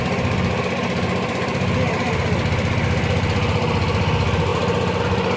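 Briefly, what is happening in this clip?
A small tour boat's engine running steadily at an even speed as the boat cruises, with a constant low, rapid chugging beat.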